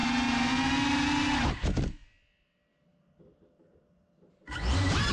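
FPV quadcopter's brushless motors whining steadily, then cutting off about one and a half seconds in, leaving near silence. About four and a half seconds in they spin back up, the pitch swinging up and down as the throttle changes before settling into a steady whine.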